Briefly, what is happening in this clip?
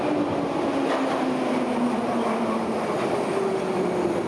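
London Underground tube train running into a platform: a steady loud rumble of wheels on rail.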